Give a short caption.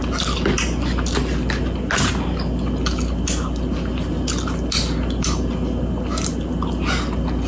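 Close-mic chewing and mouth sounds of a person eating, with scattered short sharp clicks.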